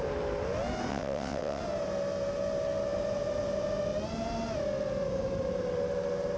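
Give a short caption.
FPV racing quadcopter's brushless motors (MCB Primo 2207, 2450 kV) spinning 6x4.5 tri-blade props, whining in a pitch that rises and falls with the throttle.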